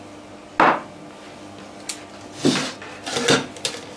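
A single sharp knock about a second in, then a few lighter clatters of hard plastic and metal as an electric hand mixer's wire beaters are set into a plastic mixing jug of eggs and sugar; the mixer is not yet running.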